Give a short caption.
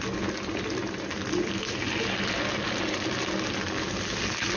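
Carrot and onion paniyaram batter sizzling as it is ladled into hot oil in the cups of a kuzhi paniyaram pan.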